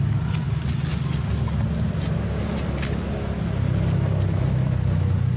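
A steady low engine drone, with a few short sharp crackles over it, the clearest about two and a half seconds in.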